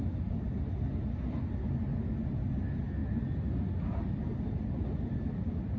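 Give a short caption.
Steady running noise inside an N700S Shinkansen car at speed, a constant low rumble.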